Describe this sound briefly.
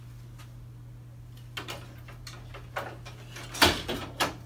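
Plastic knocks and clacks of a paper roll's holder spindle being set down into the roll slot of a Canon imagePROGRAF 4100 large-format printer: a few scattered knocks.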